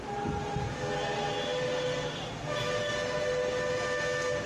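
A horn sounds two long blasts, each a steady chord of several tones lasting about two seconds, over a low background rumble.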